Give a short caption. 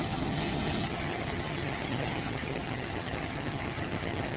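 Shirogane Falls, a waterfall about 22 m high, pouring into its plunge pool with a steady rush of water.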